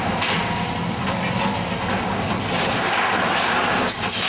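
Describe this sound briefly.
A vehicle engine idling steadily, with a loud rushing hiss over it and a few faint knocks.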